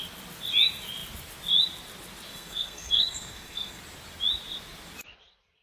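A small bird chirping: short rising chirps, one or two a second, over a steady background hiss. The sound cuts off suddenly near the end.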